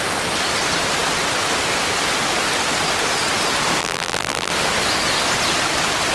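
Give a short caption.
Small mountain creek rushing over rocks and little cascades: a steady, even rush of water.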